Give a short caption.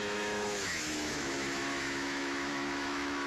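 Several racing sport motorcycles running at high revs on a race track. Their engine notes step up and drop with gear changes and fall away as they pass, one after another.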